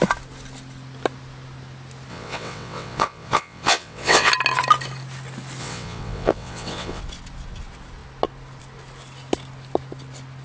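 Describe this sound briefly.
Large chopper knife chopping and splitting a stick of kindling on a wooden chopping block: sharp wooden knocks at irregular intervals.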